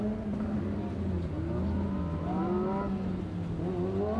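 Motorcycle engine running under way, its pitch rising and falling with the throttle and climbing twice as it is revved.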